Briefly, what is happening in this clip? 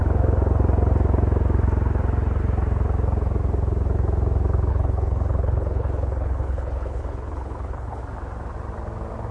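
Helicopter flying low, its rotor beating rapidly under the turbine noise.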